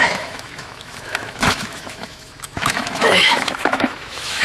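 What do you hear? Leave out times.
Irregular knocks, scrapes and thuds of hands-on work: fish being handled and a small water pump and its plastic suction hose being taken apart and moved. The pump's engine is not running.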